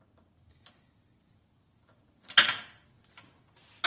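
Light clicks, then two sharp knocks about a second and a half apart with a smaller one between, as a leak-down tester's hose and fitting are handled while being threaded into the spark plug hole of a small engine's cylinder head.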